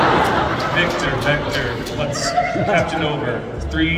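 A man speaking over a microphone, with some laughter and a noisy haze near the start.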